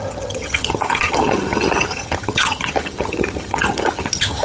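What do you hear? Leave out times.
Close-miked chewing of crunchy food.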